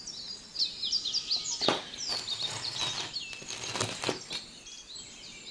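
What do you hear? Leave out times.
Small birds chirping and twittering in many quick, high calls, with a few short rushes of noise.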